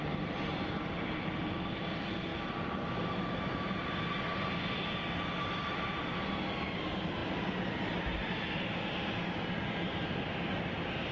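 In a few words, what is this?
aircraft engine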